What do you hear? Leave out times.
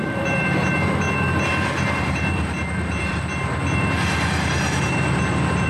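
A pair of four-axle EMD diesel locomotives approaching while climbing a moderate grade, their engines a steady low rumble.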